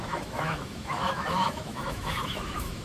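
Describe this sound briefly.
Flock of domestic ducks calling.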